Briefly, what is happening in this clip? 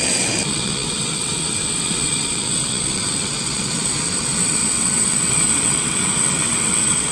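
Boeing 747 freighter's jet engines running steadily with a high whine.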